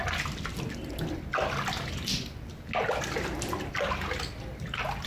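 Soapy water sloshing and splashing in a metal bucket as a knife blade is scrubbed in it by hand, in a series of uneven splashes. It is the rinse that washes ferric chloride etchant off the blade and neutralizes the acid.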